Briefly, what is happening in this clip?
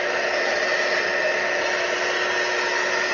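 Handheld craft heat gun running steadily: an even fan rush with a constant hum, drying freshly stencilled paint.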